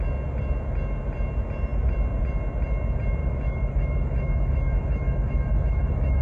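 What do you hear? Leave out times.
Norfolk Southern 1068, an EMD SD70ACe diesel locomotive, approaching with a steady low engine rumble that grows slowly louder, under a faint high ringing with an even beat.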